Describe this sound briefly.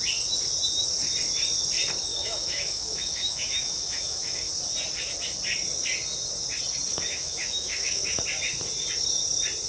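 Insects calling: a steady high buzz over a rapid run of chirps.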